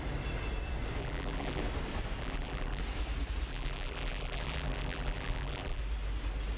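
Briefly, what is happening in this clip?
Freight train of enclosed autorack cars rolling past close by, with a loud, steady rumble of steel wheels on the rails and the clickety-clack of wheels over the track.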